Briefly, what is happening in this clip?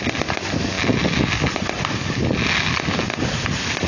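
Distant fireworks bursting and crackling, heard through steady wind buffeting the microphone.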